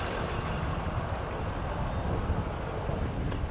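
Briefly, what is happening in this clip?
Parking-lot traffic.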